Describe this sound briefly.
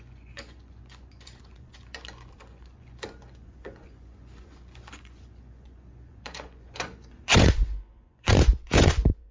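Light metallic clicks and clinks as the lift-link bracket and its bolt are fitted by hand.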